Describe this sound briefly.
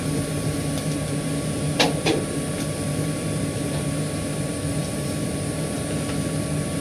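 Steady hum of machinery heard inside a tower crane cab.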